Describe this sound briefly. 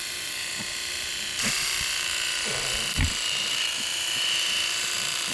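Electric pet clippers running steadily while shaving through a cat's matted fur, with a steady hum.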